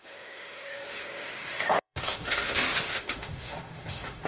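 Electric dog grooming clippers running with a steady hum, stopping suddenly about one and a half seconds in. After that come irregular rustling and handling noises.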